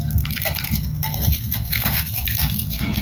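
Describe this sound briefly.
Wrapper of a Wafrets chocolate wafer bar crinkling and tearing in irregular crackly bursts as the bar is unwrapped, over a low steady hum.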